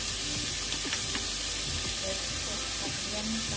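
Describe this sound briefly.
Pork rib pieces with garlic and onion sizzling steadily as they fry in a pot.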